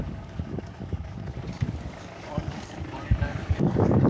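Cabin noise inside a jeep on a rough dirt road: a steady low engine and road rumble with irregular knocks and rattles as the body jolts over the bumps.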